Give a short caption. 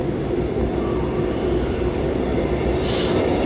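Intercity train pulling into an underground station platform: the steady rolling rumble of its coaches passing at low speed, with a couple of brief higher squeals from the wheels and brakes.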